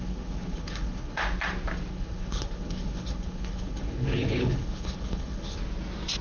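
Handling noise as a handheld camera is moved around the ROV: a few sharp clicks and knocks, and a short rustling scrape about four seconds in, over a faint steady hum.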